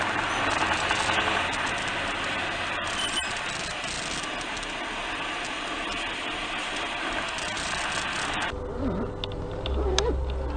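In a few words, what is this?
car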